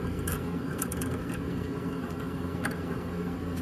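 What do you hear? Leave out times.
A few light metallic clicks and ticks from small nuts, bolts and washers being worked off the power cowl vent actuator's mounting foot by hand, over a steady low hum.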